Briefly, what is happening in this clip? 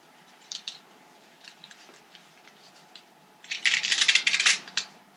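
Handling of a plastic accessory and its packaging.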